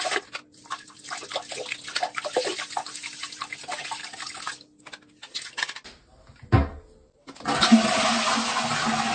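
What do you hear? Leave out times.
Dirty-water tank and filter of a Tineco S3 wet/dry vacuum handled over a toilet bowl: water splashing and plastic parts clicking and clattering.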